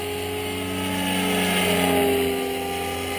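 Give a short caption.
SAB Goblin 500 radio-controlled helicopter in flight: a steady whine from its motor and spinning rotor blades, rising and falling in pitch and loudness as it manoeuvres.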